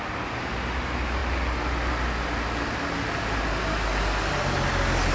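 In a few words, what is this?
traffic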